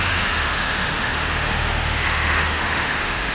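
A car driving past on a wet road: tyres hissing on the wet surface over a low engine hum that slowly fades away.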